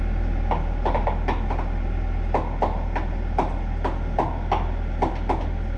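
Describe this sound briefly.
Bobcat E42 mini excavator's diesel engine running steadily while it holds a disc chisel harrow up on a chain.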